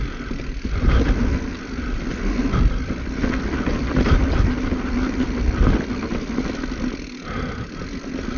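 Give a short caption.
2021 Giant Trance X 29 3 full-suspension mountain bike rolling down a rough dirt trail: steady tyre and rolling noise, with the bike knocking and rattling over rocks and roots.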